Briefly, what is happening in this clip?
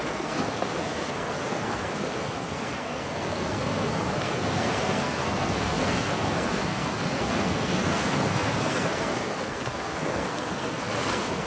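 Steady rushing noise like ocean surf, slowly swelling and easing in level.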